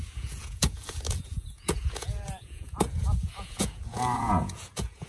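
An iron bar is jabbed and scraped into hard soil, making repeated irregular knocks and scrapes. Two short wavering calls sound about two and four seconds in.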